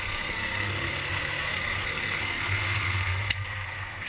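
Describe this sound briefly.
Onboard sound of a rental kart's four-stroke engine running under load.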